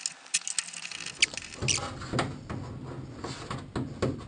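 Hand-handling noise of a wooden block and small tool parts being fitted into place: irregular light taps, clicks and scraping of wood against wood, a little louder about two seconds in.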